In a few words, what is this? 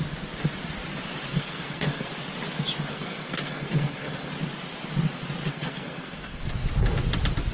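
wind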